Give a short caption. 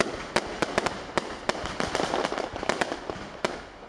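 Aerial fireworks shells bursting in a dense, continuous barrage: many sharp bangs in quick succession, with no pause between them.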